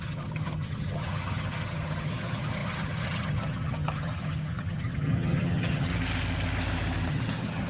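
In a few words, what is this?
truck engine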